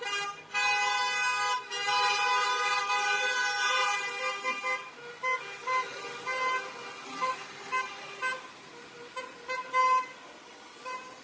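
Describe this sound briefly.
Car horns honking from a slow motorcade.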